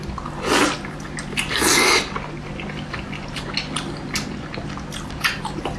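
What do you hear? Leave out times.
Close-up biting and chewing of soft, fatty braised pork belly: irregular short mouth smacks.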